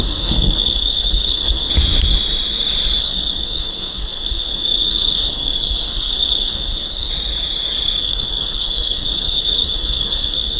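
Steady high-pitched insect chorus trilling without a break, with a single sharp click about two seconds in and some low rumbling thumps in the first couple of seconds.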